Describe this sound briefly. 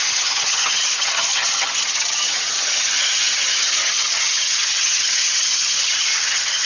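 Several battery-powered toy train engines running on plastic track.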